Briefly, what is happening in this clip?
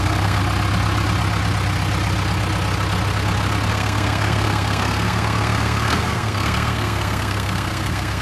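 Case 580K backhoe loader's four-cylinder diesel engine running steadily at idle.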